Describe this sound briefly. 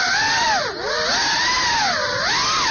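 GEPRC Cinelog 35 FPV cinewhoop's brushless motors and ducted propellers whining, the pitch constantly rising and falling as the throttle is worked.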